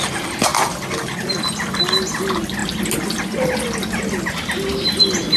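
A light click about half a second in as a plastic Easter egg is pulled open, over a quiet garden background with faint low bird calls.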